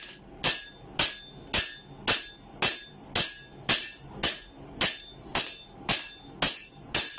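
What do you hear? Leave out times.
Blacksmith's hand hammer striking a red-hot Damascus steel knife blade on the anvil, flattening it with a hardy flatter.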